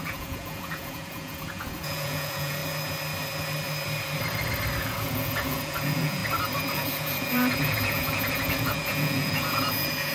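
TwoTrees SK1 CoreXY 3D printer running a print, its motors and fans making a steady mechanical whine in several held tones that shift as the print head moves, with scattered faint ticks. It gets a little louder about two seconds in.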